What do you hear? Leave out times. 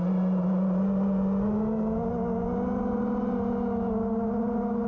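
Wizard FPV quadcopter's brushless motors and propellers whining in flight, heard through its onboard camera.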